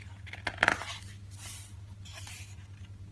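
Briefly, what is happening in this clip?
A glossy photobook's pages being turned by hand: paper rustling.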